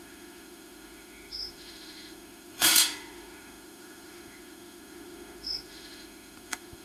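A single shot from a Daystate Red Wolf PCP air rifle about two and a half seconds in: a sharp crack with a short ring, which the shooter takes for a precise headshot on a rabbit. Faint bird chirps come before and after it, and a few light clicks follow near the end.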